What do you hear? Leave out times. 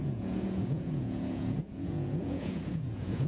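Several racing car engines idling together, with their throttles blipped over and over so the pitch jumps up and falls back many times, the revs of different cars overlapping.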